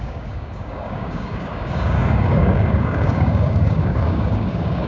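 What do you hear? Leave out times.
USAF Thunderbirds F-16 Fighting Falcon jet making a low, fast pass.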